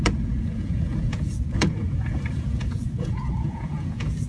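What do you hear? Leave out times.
Steady low rumble of an engine running, with scattered sharp clicks and knocks.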